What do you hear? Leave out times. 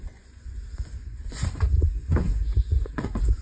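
Irregular thumps, knocks and clicks of wood being handled and bumped as a 2x4 stud is worked into position on an attic plank floor.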